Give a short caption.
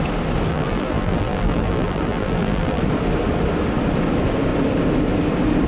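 Steady rush of wind over the microphone of a camera riding on a moving bicycle, with low road rumble.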